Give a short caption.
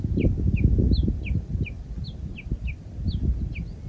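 Small birds calling outdoors.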